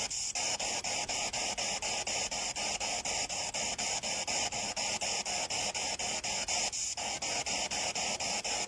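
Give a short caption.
Spirit box radio scanner running: a steady hiss of static, chopped rapidly and evenly as it sweeps through radio frequencies, with a couple of brief faint fragments of sound breaking through.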